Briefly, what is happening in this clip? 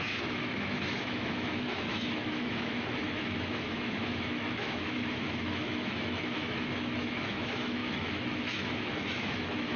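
Chikki and cake bar packaging machine running: a steady mechanical hum with a continuous rhythmic clatter, and a few sharper clicks now and then.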